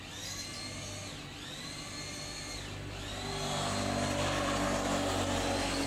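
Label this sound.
vehicle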